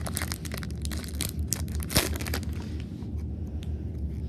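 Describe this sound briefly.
Foil wrapper of a Pokémon trading-card booster pack crinkling and being torn open.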